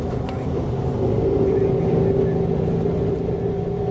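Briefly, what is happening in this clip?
Coach bus driving, heard from inside the passenger cabin: a steady engine hum over road rumble.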